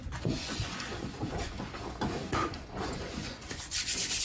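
Tarot cards being handled on a table: two sharp knocks, the louder one about halfway through, then near the end a fast, even flutter of cards being shuffled.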